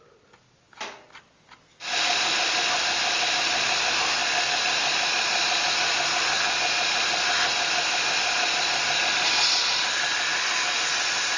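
A few light clicks, then a belt grinder comes in suddenly about one and a half seconds in and runs steadily with a constant whine. The edge of a leather knife sheath is being sanded smooth on the belt.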